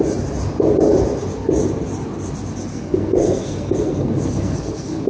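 Marker writing on a whiteboard: a series of short, irregular strokes and light taps as a word is written out.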